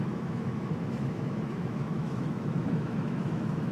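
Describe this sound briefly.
Steady road and engine rumble inside a moving Volvo's cabin.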